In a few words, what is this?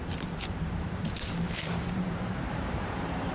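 ambience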